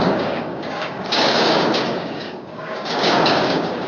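Pitchfork scooping and tossing leafy olive branches off a truck bed onto an intake grate, heard as three rustling, scraping swells about a second and a half apart.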